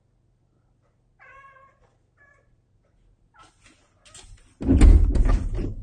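Domestic cat gives a short meow about one and a half seconds in. About four and a half seconds in comes a loud scuffling thump lasting over a second, made by the cat tussling with a plush toy.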